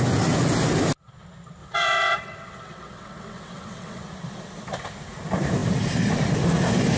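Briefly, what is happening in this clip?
Croatian Railways (HŽ) train horns in a string of short clips.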